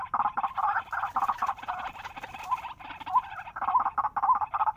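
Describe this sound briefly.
White-breasted waterhen calling.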